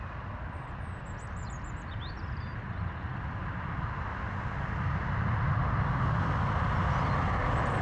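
Airbus A320-family airliner landing and rolling out on the runway: the jet engines' rushing noise grows steadily louder through the whole stretch.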